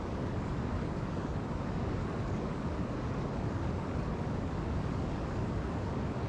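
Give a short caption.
River water pouring over a dam spillway and churning into whitewater across rock ledges: a steady, loud rushing that does not change.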